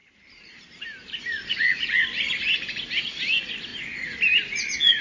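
Songbirds singing: a run of quick, varied chirps and whistles that fades in over about the first second.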